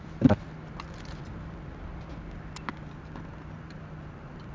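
Carbon-fibre drone frame parts knocking together as they are handled on a cutting mat: one sharp knock about half a second in, then a couple of light clicks, over a faint low hum.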